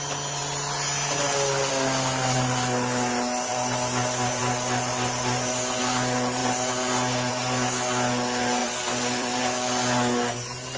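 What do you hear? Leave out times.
Electric orbital sander with a round hook-and-loop pad running steadily against a small wooden box, sanding its face smooth. The motor hum shifts in pitch several times as it works.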